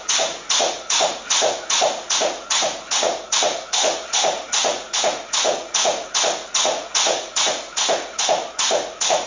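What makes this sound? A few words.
jump rope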